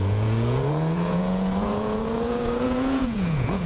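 Suzuki GSX-S 1000's inline-four engine pulling under acceleration, its pitch rising steadily for about three seconds, then dropping sharply near the end. Wind noise on the microphone runs underneath.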